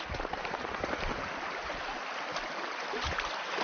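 Splashing through shallow river water: irregular small splashes and sloshes over the steady sound of the flowing stream.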